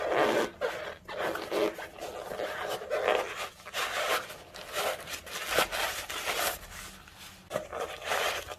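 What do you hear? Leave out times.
Crumpled packing paper crinkling and rustling in irregular bursts as it is handled and pulled out of a new sneaker.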